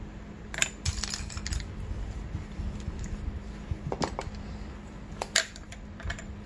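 Light metallic clicks and knocks from engine parts being handled: a quick cluster about half a second in, then single knocks later, the loudest near the end.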